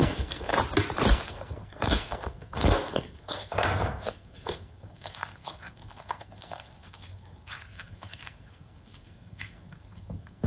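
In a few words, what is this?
slime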